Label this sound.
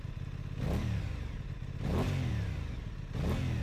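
motorcycle engine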